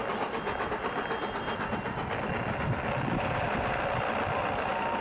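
Steam train hauled by an AC16 class locomotive running: a steady rush of noise with light clicking, louder from about three seconds in.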